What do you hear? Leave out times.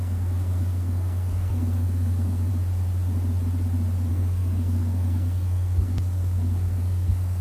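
Steady low hum of background noise on the microphone, with a few faint clicks.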